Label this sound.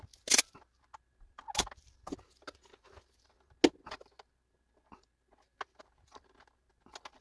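desoldering pump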